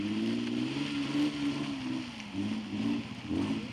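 Nissan Pathfinder's V6 engine revving up and down repeatedly as the lifted truck works through deep mud, its pitch rising and falling several times.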